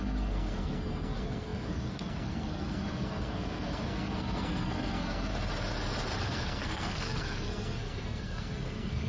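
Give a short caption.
Cars driving slowly past through slush, engines running low and tyres swishing through the wet snow.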